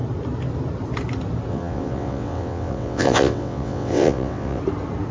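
Parts of an old Century fan's motor housing knocked and scraped while being handled: a short cluster of sharp knocks about two and a half seconds in and a softer scrape about a second later, over a steady low hum.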